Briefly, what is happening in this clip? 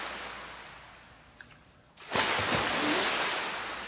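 Bathwater splashing and sloshing in a filled bathtub.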